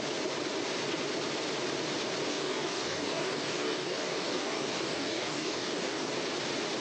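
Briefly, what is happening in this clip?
Soybeans being dumped into a grain pit and auger: a loud, steady rush of pouring beans and running machinery.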